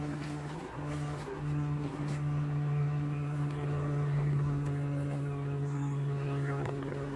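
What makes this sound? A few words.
cat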